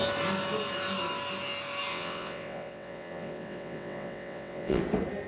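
Electric drop saw cutting through an engineered pine-and-oak floor plank, the loud cut lasting about two and a half seconds. It then drops to a quieter steady hum, and a single knock comes near the end.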